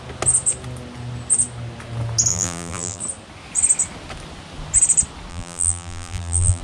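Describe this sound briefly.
Birds feeding on sunflower seeds on a wooden rail, with short tapping and pecking sounds.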